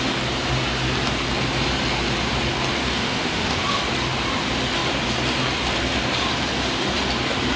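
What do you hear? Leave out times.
Slices of pork sizzling steadily on the hot grill plate of an Imarflex 8-in-1 electric griller.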